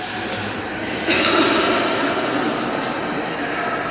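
Reverberant murmur of visitors talking and moving about in a large stone church, with no clear single voice; it swells a little about a second in.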